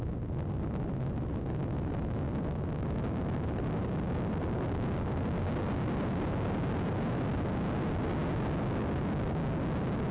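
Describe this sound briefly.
Honda NX650 Dominator's air-cooled single-cylinder four-stroke engine pulling steadily on the move, its pitch shifting a little with throttle, with rushing wind and road noise on the onboard microphone.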